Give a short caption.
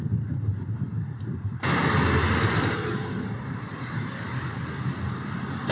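Car and road noise: a steady low rumble.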